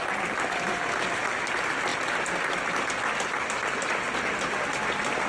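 Large theatre audience applauding, a steady dense clatter of many hands clapping, with clapping close to the microphone.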